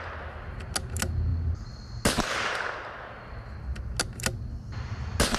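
.22 LR rifle firing two shots about three seconds apart, each trailing off in a short echo. A few light clicks come between the shots as the bolt is cycled.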